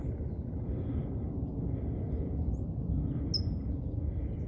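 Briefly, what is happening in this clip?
A bird calling from a treetop.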